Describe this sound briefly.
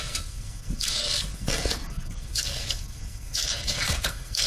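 Electromechanical cuckoo clock built from Meccano striking the hour.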